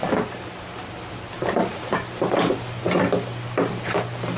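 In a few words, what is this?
christmas ornaments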